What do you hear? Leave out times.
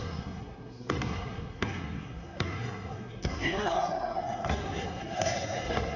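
A basketball bouncing on a hardwood gym floor during play, each bounce a sharp knock that echoes in the large hall. Short high squeaks run through it, and players' voices call out in the background.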